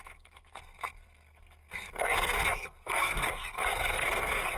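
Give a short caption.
Brushless electric motor of a Traxxas Bandit RC buggy whining in repeated throttle bursts, the wheels spinning and scraping without the car moving: the car is stuck.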